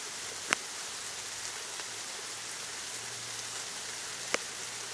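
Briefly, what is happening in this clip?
Steady rain falling, an even hiss.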